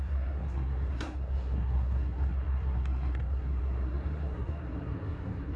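Panasonic FV-25TGU2 10-inch ceiling exhaust fan, the earlier six-bladed version, running steadily: a loud low hum with rushing air over it, and a few light clicks.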